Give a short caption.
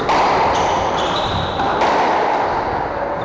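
Squash rally.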